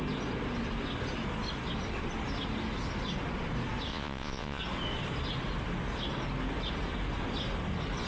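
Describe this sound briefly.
Steady low rumble of city traffic, with small birds chirping again and again above it.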